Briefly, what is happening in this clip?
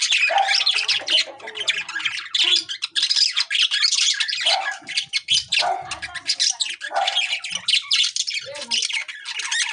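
A flock of small parrots chattering and squawking almost without letup: a dense, high twittering with short, lower squawks mixed in and a couple of brief pauses.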